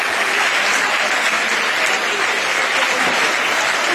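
Audience applauding, a dense, steady clatter of many hands.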